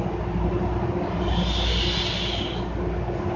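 A single breath, heard as a soft hiss of air lasting about a second and a half, over a low steady hum.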